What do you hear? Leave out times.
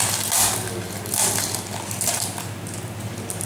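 Crisp, flaky Dhakai paratha crackling and crunching as it is torn apart by hand, its dry layers crumbling into pieces. It comes in several short bursts.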